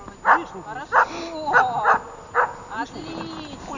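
German shepherd barking during bite work, about five short barks in the first two and a half seconds, with people's voices between them.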